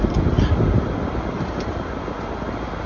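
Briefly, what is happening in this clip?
Steady low rush of noise inside a running car in a snow storm.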